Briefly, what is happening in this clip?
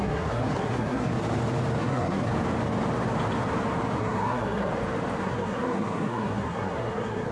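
Steady outdoor vehicle traffic noise.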